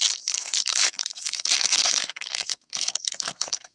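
A trading card pack's wrapper being torn open and crinkled by hand: a dense run of crackling rustles, then a few separate crinkles near the end.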